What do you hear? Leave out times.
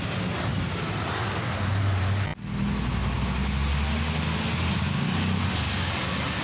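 Diesel truck engines running as heavy trucks pull slowly past in city traffic, a Shacman six-wheel cargo truck among them.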